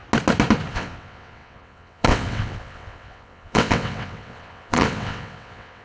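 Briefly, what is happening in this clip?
Aerial firework shells bursting in a steady sequence.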